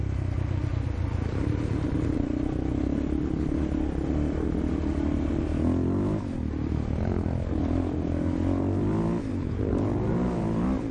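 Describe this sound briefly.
Yamaha Warrior 350 ATV's single-cylinder four-stroke engine under hard riding, its pitch rising and falling as the throttle is worked on and off, with brief dips when it backs off.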